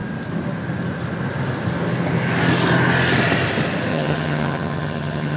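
A vehicle passing by: a rushing noise with a thin steady whine that swells to its loudest about three seconds in, then fades.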